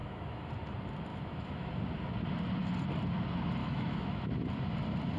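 Boeing 787-8 jet engines and airframe on the landing rollout, a steady rumbling roar that grows louder about halfway through as the airliner draws level, with gusts of wind buffeting the microphone.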